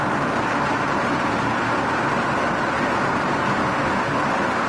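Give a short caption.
A long string of firecrackers going off in one unbroken, dense crackle, loud and steady.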